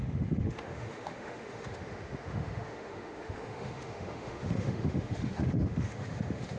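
Floodwater rushing in a steady current across a farm field, with wind buffeting the phone's microphone in low gusts at the start and again later on.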